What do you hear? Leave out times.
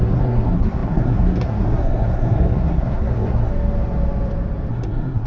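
Lorry cab interior at motorway speed: steady engine drone and tyre and road noise.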